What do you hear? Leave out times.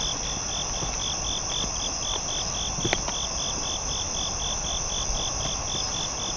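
Night insect chorus.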